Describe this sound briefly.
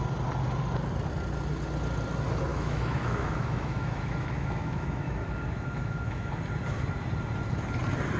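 Steady engine and road noise of motor scooters riding along a rough lane, mixed with a passenger train's coaches rolling alongside on the track.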